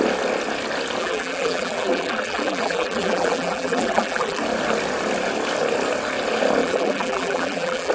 phasing water drain Tomar, Portugal
a small under water channel brings water into a fountain